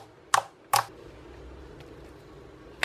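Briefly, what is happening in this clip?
Homemade white glue slime being pressed and stretched by hand, giving sharp wet pops and clicks.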